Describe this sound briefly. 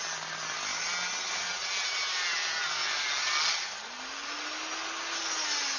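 Dremel rotary tool with a slitting-saw disc grinding through stainless steel, a steady high, gritty cutting noise.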